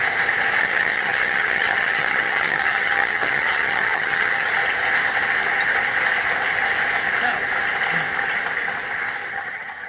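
Studio audience applauding steadily, tailing off near the end.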